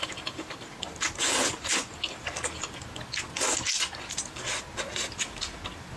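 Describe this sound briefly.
A person eating soup noodles: several loud slurps of noodles drawn into the mouth, with wet chewing and small mouth clicks between them.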